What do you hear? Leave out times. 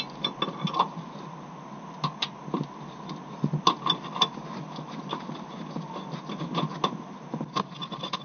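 Bolt and washer being fitted and turned by hand into a tow-hitch mounting bracket on a car's chassis rail: scattered small clicks and scrapes.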